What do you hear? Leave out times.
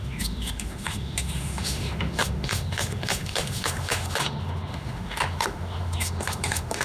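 Metal spoon clinking against a stainless steel bowl while stirring beaten egg and chopped greens.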